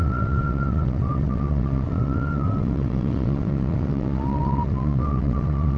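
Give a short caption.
Steady low road and engine rumble of a car driving, heard from inside the cabin.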